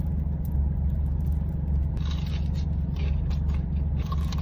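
Biting and chewing a crispy-breaded fried chicken wing: several short crunches from about two seconds in and again near the end, over a steady low hum from the car.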